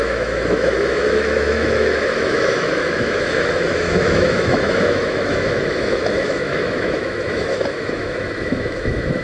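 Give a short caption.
Steady running noise of the small vehicle carrying the camera as it travels along the street, with wind on the microphone and a faint steady high whine.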